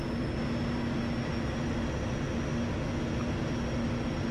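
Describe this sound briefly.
Steady cockpit drone of an ATR turboprop airliner on final approach.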